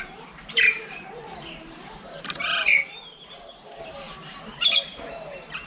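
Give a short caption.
Several birds calling.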